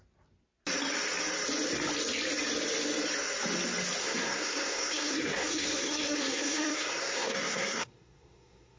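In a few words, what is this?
water tap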